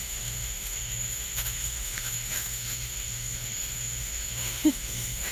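Steady faint background hiss and hum with a high thin tone, then a woman laughing in two short bursts near the end.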